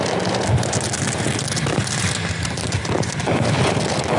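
Consumer firework cake firing: a run of sharp pops and bangs at irregular intervals as shells burst overhead, over a dense fizzing crackle.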